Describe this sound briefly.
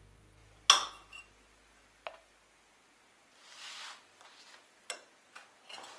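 Metal teaspoons clinking against a glass honey jar and ceramic bowls: a series of sharp clinks.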